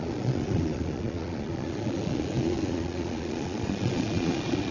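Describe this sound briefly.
Yellow-and-blue regional electric multiple unit alongside the platform, making a steady rumble.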